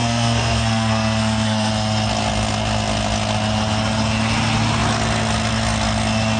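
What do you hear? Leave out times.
Small petrol engine of a trike-mounted street litter vacuum running at high speed while the hose sucks up kerbside debris.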